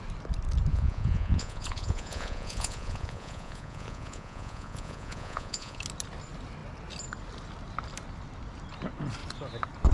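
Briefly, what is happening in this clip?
A climber's rope and climbing hardware being handled, with repeated low thuds of handling noise on a body-worn camera and many short sharp clicks and clinks of metal gear.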